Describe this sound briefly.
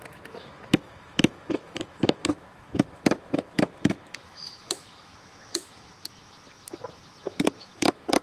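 Sharp snips and clicks of hand cutters trimming the excess strands of pressed sheet cane around a chair seat.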